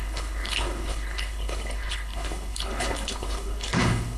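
Chewing and small mouth clicks of people eating chow mein noodles by hand, with one sharp click near the end.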